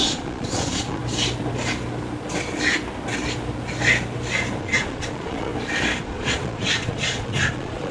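Merkur 34C double-edge safety razor with a Gillette Silver Blue blade scraping stubble through shaving lather in quick short strokes, about two a second. Faint, crisp rasping.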